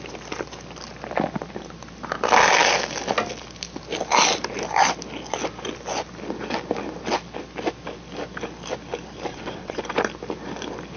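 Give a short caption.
Close-miked chewing of crisp toasted sandwich bread: a steady run of small crunches.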